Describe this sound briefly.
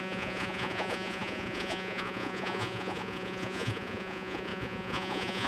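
Swimmers splashing and paddling in lake water, with a steady low mechanical hum underneath.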